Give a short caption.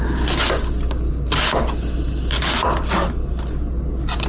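Knife chopping onion on a cutting board: light irregular taps.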